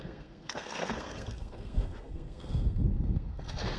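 Wind rumbling on the microphone over water noise at the side of a bass boat while a hooked bass is landed, with a rush of splashing about a second in.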